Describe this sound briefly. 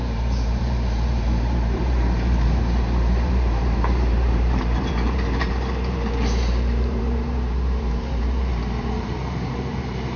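Kobelco crawler excavator's diesel engine running steadily, growing louder at times as the hydraulics work the boom, arm and bucket and swing the upper structure.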